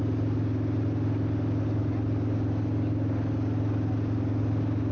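A boat's engine running at a steady speed, an even low drone with a steady hiss of wind and water over it, heard on board.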